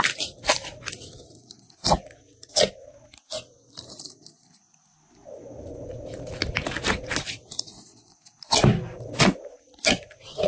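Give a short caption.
Hands kneading and stretching glossy slime, with irregular sharp sticky pops and crackles as it pulls apart and presses down, between stretches of soft squishing.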